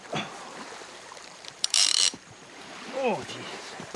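Heavy conventional fishing reel letting out line against its drag in a short loud high-pitched ratcheting burst about two seconds in, the sign of a hooked shark pulling line off on its first run.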